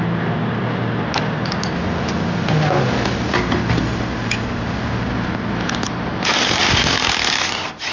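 A power tool, an impact wrench or powered ratchet on a long socket extension, runs once for about a second and a half to undo a bolt under the car. Before it come several light metallic clicks and clinks of tools and parts being handled.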